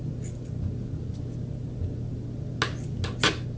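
Kitchen scissors snipping fat off raw chicken leg quarters: a few faint cuts, then several sharper snips about two and a half seconds in.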